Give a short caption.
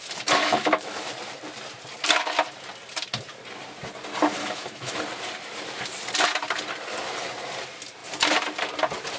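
Digging in a cramped cave passage: rock and rubble knocked, scraped and crunched loose by hand and loaded into a bucket, in irregular knocks with a few sharper strikes.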